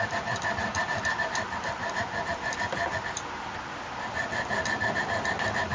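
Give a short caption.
Coping saw cutting through a block of wood with quick back-and-forth strokes, the thin blade ringing as it goes, trimming a small leftover edge off the cut-out toy.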